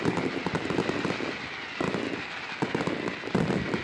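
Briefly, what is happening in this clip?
Fireworks display: a dense run of bangs and crackling from shells bursting overhead.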